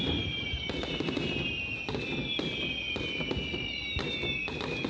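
Aerial fireworks bursting in a quick series of sharp bangs and crackles, about two a second. Behind them runs a high whistling of several tones together that slowly fall in pitch.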